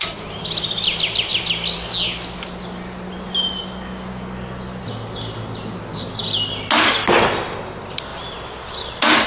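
Zubin X340 compound crossbow firing a bolt: two sharp cracks about half a second apart, the shot and what follows it, then another sharp crack near the end.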